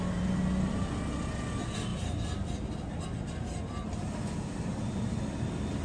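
Steady low rumble of busy background noise with a low hum, and a few faint soft knocks about two to four seconds in as boiled potatoes are broken into a steel bowl.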